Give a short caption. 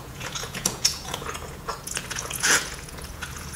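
A person chewing and eating black bean noodles, with short, wet mouth noises coming irregularly throughout.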